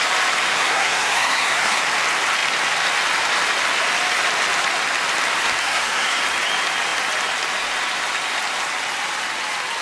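Large theatre audience applauding, a dense steady clapping that eases slightly and then cuts off abruptly near the end.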